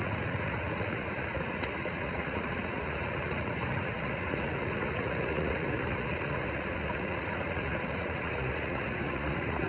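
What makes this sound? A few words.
hum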